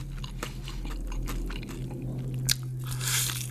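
Close-up mouth sounds of biting into and chewing crispy fried chicken: many small crackling crunches, with one bigger crunch late on, over a low steady hum.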